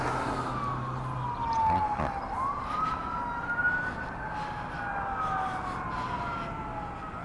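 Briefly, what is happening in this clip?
Emergency vehicle siren wailing.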